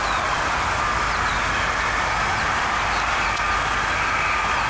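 Distant steady whine of English Electric Lightning jet engines as the fighters move along the runway, growing slightly louder toward the end. Small birds chirp over it.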